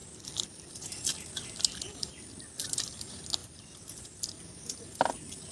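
People chewing food close to the microphone, with irregular short crunches and mouth clicks.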